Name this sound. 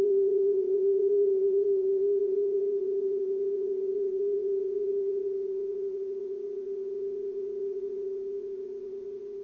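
singing bowl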